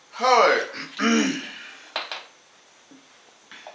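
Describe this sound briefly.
Close-miked mouth and drinking sounds.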